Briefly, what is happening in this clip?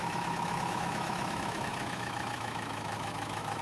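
David Brown 1212 tractor's diesel engine running steadily at idle.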